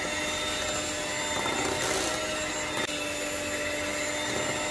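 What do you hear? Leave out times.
Electric hand mixer running steadily, its beaters whisking cheesecake batter of cream cheese, eggs and flour in a bowl.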